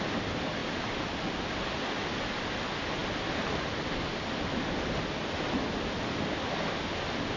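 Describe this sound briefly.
Aw-asen Falls, a tall waterfall, with its water falling and splashing: a loud, steady rush of water that does not let up.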